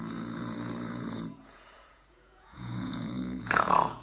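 A man snoring: two long, low snores with a quiet pause between them, then a sudden loud burst of breath near the end as he startles awake.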